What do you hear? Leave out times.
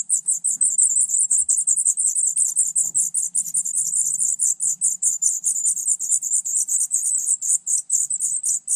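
Songbird nestlings begging at the nest.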